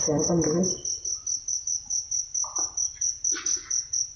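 Night insects chirping faintly in a steady pulsing trill, about four or five pulses a second. A brief muffled voice-like sound comes in the first second.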